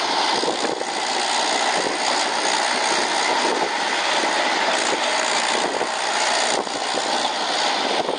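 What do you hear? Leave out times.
Mahindra 475 DI tractor's diesel engine running steadily under load as it pulls a loaded trolley through mud, with wind noise on the microphone.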